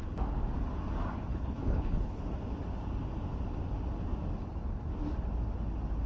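Cabin noise of a VW T4 campervan driving along a country lane: a steady low rumble of engine and road noise with wind buffeting, heard from inside the cab.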